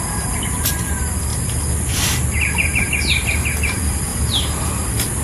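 A bird calling in the background: a quick run of about eight short chirps, with two short falling calls, over a steady low rumble.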